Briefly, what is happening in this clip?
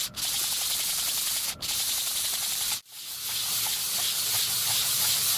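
A small metal part rubbed by hand back and forth on a sheet of abrasive paper laid flat on the bench: a rasping scrape of quick strokes.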